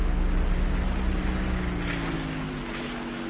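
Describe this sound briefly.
Jeep Cherokee Trailhawk ploughing through a deep, muddy water hole, its engine revving up and down while water and mud slosh and splash around the wheels. It grows louder as it comes close.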